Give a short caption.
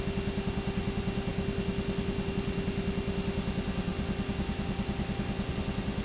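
Steady mechanical hum with a fast, even pulse, unchanging throughout.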